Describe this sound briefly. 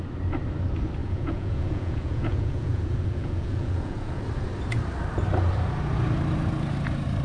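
Steady low rumble of wind and road noise from a vehicle riding along a concrete street.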